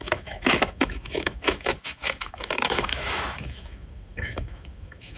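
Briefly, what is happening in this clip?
Scissors snipping through a cardboard-and-plastic blister pack in a quick run of short, crisp cuts.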